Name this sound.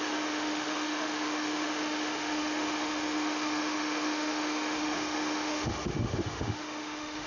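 hair dryer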